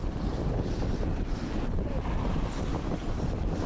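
Wind buffeting the microphone on a moving mountain bike, mixed with the rumble of its tyres on a rough asphalt path: a loud, steady low noise.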